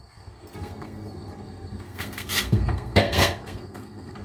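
A few short knocks and clatters of kitchen things being handled, bunched together about halfway through, over a quiet room background.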